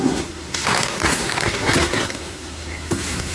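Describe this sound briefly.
Rustling and scraping of heavy embroidered lehenga fabric being handled close to the microphone. It comes in irregular bursts with a few sharp clicks.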